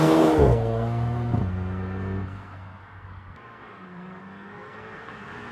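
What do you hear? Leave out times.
VW Golf Mk6 GTI's 2.0-litre turbocharged four-cylinder heard through a Milltek 2.75-inch non-resonated cat-back exhaust.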